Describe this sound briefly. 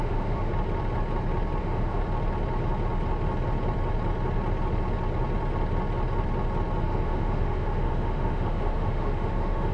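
Mitsubishi Fuso Aero Bus KL-MS86MP coach's V8 diesel engine idling steadily, with a thin steady high tone above it.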